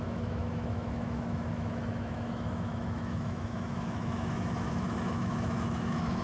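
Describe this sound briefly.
Kukje KC100 six-row rice combine harvester running as it cuts and threshes ripe rice: a steady engine and machinery drone with a constant hum.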